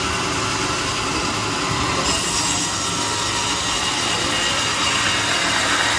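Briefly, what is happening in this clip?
Large band sawmill cutting lengthwise through a jackfruit log, a steady hissing whine of blade through wood.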